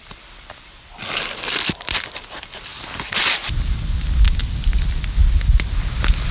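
Baking parchment paper crinkling in a few short rustles as it is folded around bread dough in a cast-iron Dutch oven. A little under three and a half seconds in, this gives way to an open campfire crackling with sharp pops over a low steady rumble.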